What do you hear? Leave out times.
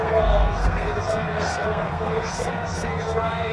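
Australian rules football TV broadcast audio: commentators talking at a lower level than a close voice would be, over a steady low electrical hum.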